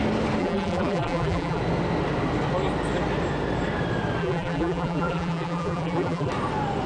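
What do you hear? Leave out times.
Orion VII Next Generation diesel-electric hybrid bus heard from inside while driving: a steady drivetrain hum whose pitch steps up and down with speed.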